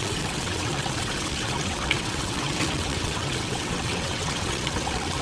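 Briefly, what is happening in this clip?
Water pouring and trickling steadily into a koi pond, a continuous running-water splash.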